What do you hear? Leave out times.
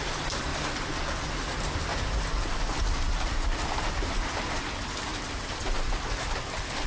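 Rain falling on wet pavement and ground: an even patter with scattered small drip ticks.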